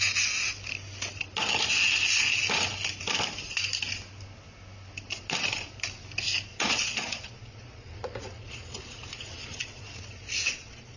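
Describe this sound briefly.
Small toy cars clicking and clattering against each other and against a hard tabletop as they are handled and pushed along, in irregular bursts of sharp ticks with a few longer rattling stretches.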